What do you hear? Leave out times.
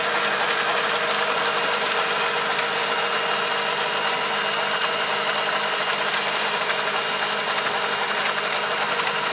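Farm tractor's diesel engine running steadily under load as it pulls a Kobashi levee-plastering machine, whose rotor churns and packs mud into the paddy bank.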